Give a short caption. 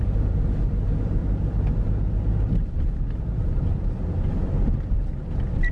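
Steady low rumble of a passenger car driving on the road, engine and tyre noise heard from inside the cabin.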